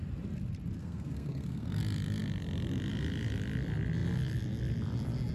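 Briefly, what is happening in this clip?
A pack of off-road dirt bikes accelerating hard from a mass start and riding past, several engines revving together, their pitch rising and falling as the riders go by.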